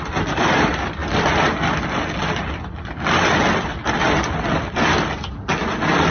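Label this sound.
plastic tarp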